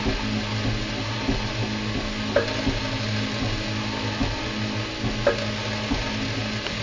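Ultimaker 3D printer printing, its stepper motors buzzing and whirring as the print head moves, over a steady hum. A short chirp comes a little under two and a half seconds in and again about three seconds later, as the head changes direction.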